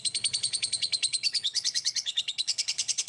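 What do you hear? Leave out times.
Lovebird singing its 'ngekek': a long, rapid, high-pitched chattering trill that runs on almost without a break.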